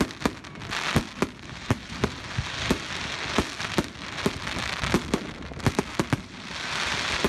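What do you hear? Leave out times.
Public fireworks display.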